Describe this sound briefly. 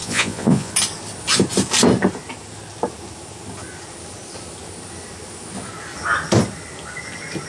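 Cleaver chopping raw chicken on a wooden chopping block.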